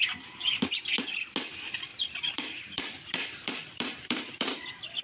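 Hammer driving nails into a plywood nest box: about ten sharp strikes, the later ones in a quick run of about three a second. Birds chirp throughout.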